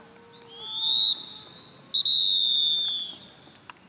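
Referee's whistle blown twice: a short blast rising slightly in pitch about a second in, then a longer held blast from about two seconds in that tails off near the end.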